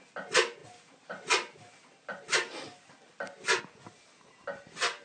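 Crankcase scavenging on a hand-turned 1919 Ogle hot-bulb two-stroke semi-diesel with its cylinder head off. About once a second there is a light tap, then a short rush of air as the charge drawn in through the crankcase reed valves is compressed and blown out through the inlet port into the open bore. The steady puffs are a sign that the reed valves are working well.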